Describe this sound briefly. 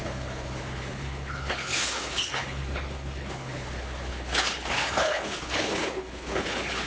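CAT 304E CR mini excavator's diesel engine running steadily, its pitch and level shifting as the hydraulics take load, while the steel bucket scrapes and knocks through broken concrete and brick rubble with repeated cracks and clatters of falling debris.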